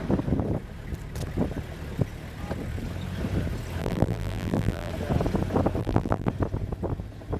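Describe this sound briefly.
Four-wheel-drive pickup driving over a rough, rutted dirt track, its engine rumbling steadily while the body knocks and rattles over the bumps. Wind buffets the microphone through the open window.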